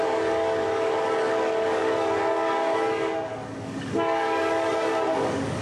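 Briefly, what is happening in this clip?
Norfolk Southern GE Dash 9-40CW diesel locomotive's air horn sounding a loud multi-note chord in the grade-crossing pattern: two long blasts, a short one and a long one, as the train approaches.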